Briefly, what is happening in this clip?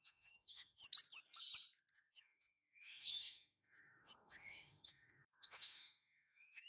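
Kemade songbird calling.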